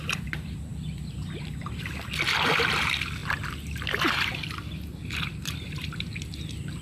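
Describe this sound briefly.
Shallow water splashing and sloshing in several irregular bursts as a person wades knee-deep and works with her hands in a muddy pond.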